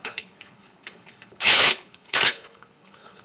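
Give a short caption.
Craftsman cordless ratchet running in repeated bursts as it drives intake manifold bolts down, after each was started by hand.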